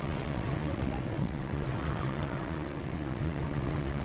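On board a moving metre-gauge passenger train hauled by a YDM4 diesel locomotive: a steady low diesel drone under the even rush of wind past the open coach door.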